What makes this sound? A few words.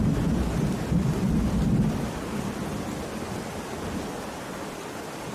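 thunderstorm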